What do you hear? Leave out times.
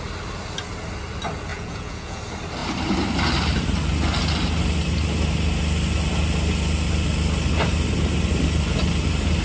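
Diesel engines of excavators and dump trucks at work in a quarry.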